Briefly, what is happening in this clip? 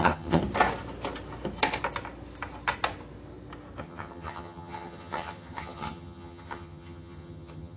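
Irregular clicks and taps of parts being handled and pried inside an opened desktop PC, the motherboard being worked loose from the case.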